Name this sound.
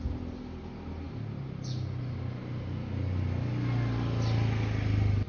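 engine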